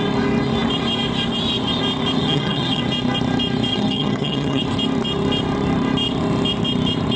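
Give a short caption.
Many motorcycle horns sounding at once, several steady horn tones held together, with a fast pulsing beep on top, over running motorcycle engines.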